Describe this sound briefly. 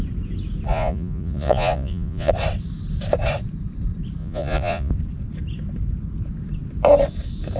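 A steady high-pitched insect drone, with a low rumble beneath it, broken by many short sharp clicks and knocks at irregular intervals.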